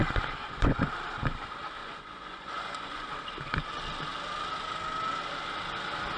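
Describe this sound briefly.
Go-kart engine heard from on board as the kart laps the track, its note rising and falling in pitch as it speeds up and slows.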